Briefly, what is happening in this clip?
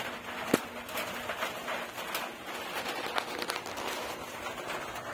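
UPS beeper sounding as the unit is switched on.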